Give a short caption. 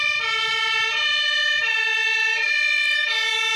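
German fire engine two-tone siren (Martinshorn) sounding continuously.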